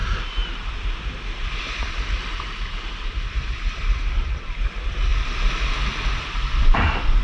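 Wind on the microphone with small surf washing on a sandy shore. Near the end comes a brief rustle and then a single sharp knock as the camera is handled.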